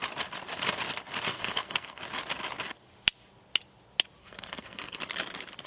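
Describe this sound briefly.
Plastic zip-lock bag crinkling and rustling as it is handled and squeezed to mix pancake batter.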